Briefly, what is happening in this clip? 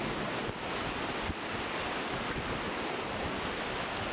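Continuous whitewater rapids rushing around a cataraft: a steady, loud wash of water.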